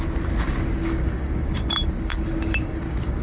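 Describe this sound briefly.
Glass bottles and shards clinking among stones as they are handled.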